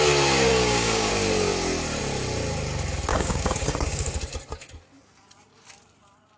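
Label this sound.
tuk tuk exhaust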